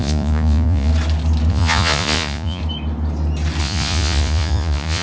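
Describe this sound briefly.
Plastic wrap rustling and crinkling in swells as it is peeled and pulled off timber shelf panels, with scattered small clicks.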